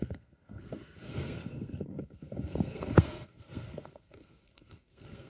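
Rustling of nylon sleeping-bag and tent fabric as a person shifts and turns over in a sleeping bag, in uneven spells with short pauses and a sharp knock about three seconds in.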